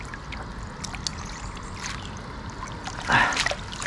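Water sloshing and dripping as a landing net is worked in shallow water to let fish swim out, with one louder splash about three seconds in.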